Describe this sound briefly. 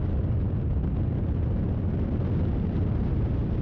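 Rans Coyote light aircraft in cruise flight: the engine and propeller run with a steady low drone, mixed with wind rushing over the microphone.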